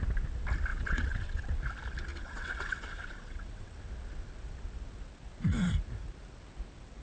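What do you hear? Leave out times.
Hooked redfish splashing and thrashing at the surface beside the boat as it is grabbed by hand, with steady wind rumble on the microphone.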